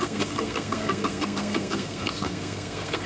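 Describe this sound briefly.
Guinea pig chewing hay close to the microphone.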